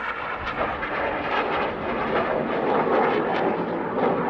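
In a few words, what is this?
jet aircraft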